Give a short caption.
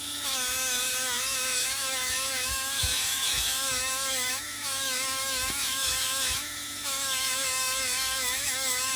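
Small handheld rotary tool running with a brush wheel, its high motor whine wavering in pitch as the spinning brush scrubs the black oxide film off a heated copper ball, with a hiss from the brush on the metal.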